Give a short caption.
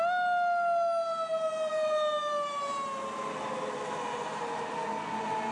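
Fire truck sirens in three successive clips.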